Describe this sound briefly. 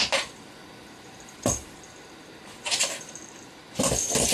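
Cardboard scraping, rustling and thumping as cats scramble into a box and paw at a loose cardboard sheet, in several short noisy bursts.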